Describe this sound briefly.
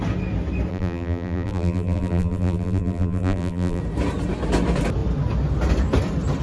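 Open-sided tourist train carriage rolling along its track: a steady low rumble and rattle, with scattered clicks from the wheels over the rails.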